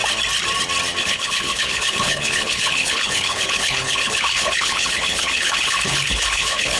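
Wire whisk beating an egg into a warm liquid mixture of coconut milk and sugar in an aluminium saucepan. The wires swish and click against the pan in rapid, steady strokes.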